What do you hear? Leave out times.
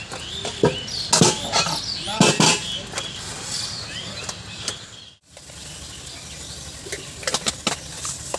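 Stainless-steel dishes, pots and cups clanking and clinking as a pile of them is handled.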